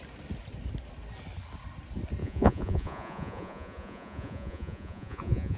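Wind buffeting the microphone, with faint splashing from a swimmer in the pool and one sharp knock about two and a half seconds in.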